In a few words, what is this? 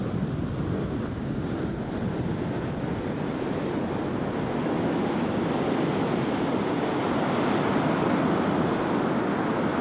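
ocean waves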